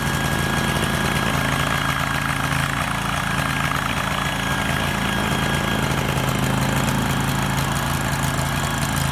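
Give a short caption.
Engine of an AGT Industrial LRT23 mini track loader running steadily as the machine is driven on its tracks and the loader arm raises and tilts the bucket.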